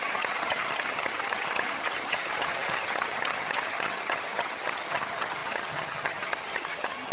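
Audience applause: many hands clapping together, slowly tapering off.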